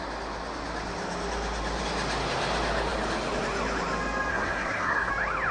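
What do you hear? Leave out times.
An emergency vehicle's siren on the street below, over traffic noise.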